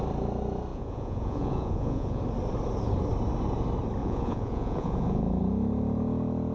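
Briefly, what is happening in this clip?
Chinese utility ATV's engine running as it is ridden. It revs up under throttle several times, the pitch climbing with each burst, and drops back between them.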